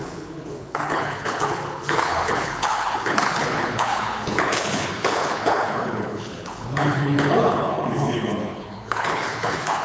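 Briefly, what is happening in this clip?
Table tennis ball clicking back and forth off the paddles and the table in rallies, with short gaps between points.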